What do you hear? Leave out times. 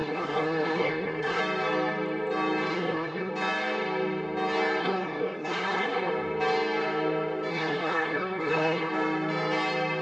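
Partial peal of the concrete bell tower's church bells: several bells ringing together in a steady, overlapping stream of strokes over a long sustained hum.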